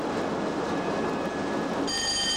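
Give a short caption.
Steady running noise inside the cab of a Class 87 electric locomotive (87033) travelling along the line: wheel, rail and motor noise.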